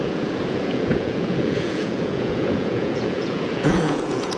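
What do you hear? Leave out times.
Steady rush of flowing river water.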